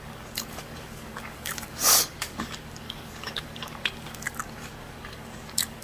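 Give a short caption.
A person chewing and biting fried food, hot wings and a Korean corn dog, with irregular crisp crunches.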